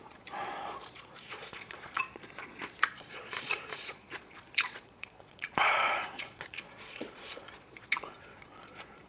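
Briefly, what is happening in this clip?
Chewing and wet mouth clicks as a man eats kimchi fried rice with chopsticks, with a few short hissy breaths or sniffs among them.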